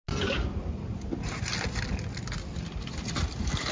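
Aluminium foil crinkling and crackling as it is handled and folded, with a louder crunch about half a second in, after a brief cut to silence at the very start.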